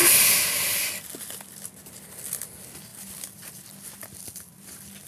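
A short loud scratchy rustle, like tearing or crinkling material, lasting about a second, then faint scattered ticks and rustles of materials being handled.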